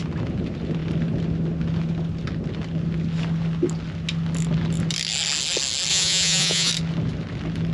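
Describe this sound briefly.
Fishing reel worked under load while playing a hooked fish: a run of rapid clicks from the reel.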